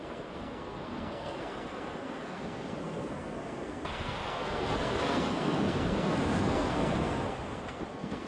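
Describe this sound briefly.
River water rushing and splashing past an inflatable pontoon raft running choppy riffles, with wind buffeting the microphone.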